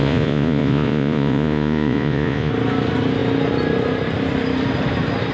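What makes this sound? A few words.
engine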